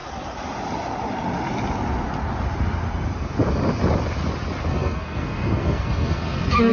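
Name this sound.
truck horn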